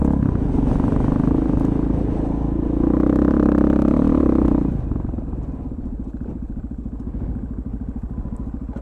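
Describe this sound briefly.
Dirt motorcycle engine running steadily as the bike rides a rough trail.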